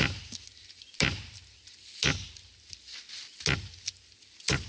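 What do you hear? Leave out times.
Wetterlings Bushman axe chopping into a growing ash trunk.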